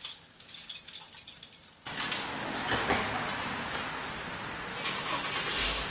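Light metallic jingling and clicking for about two seconds. Then an abrupt cut to steady outdoor street ambience with traffic noise, and a low rumble near the end.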